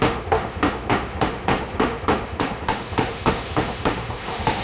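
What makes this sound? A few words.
power hammer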